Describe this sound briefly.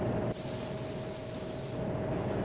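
GTI gravity-feed paint spray gun with a 1.5 tip hissing as paint is sprayed, its high hiss cutting out several times as the trigger is released and pulled again. Underneath runs the steady hum and tone of a loud paint-booth exhaust fan.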